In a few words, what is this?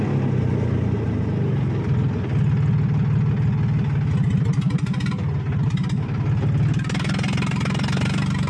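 tractor engine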